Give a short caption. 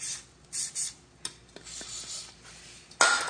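Steel hand tools clinking and tapping on the Jaguar XK120 engine's timing chain tensioner adjuster while it is being worked loose.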